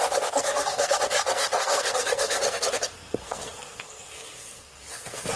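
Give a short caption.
Charcoal and fingers rubbed and dragged across large sheets of drawing paper.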